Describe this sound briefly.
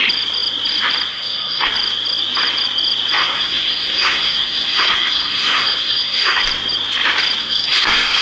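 Night chorus of crickets.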